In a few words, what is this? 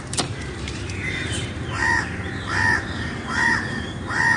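crow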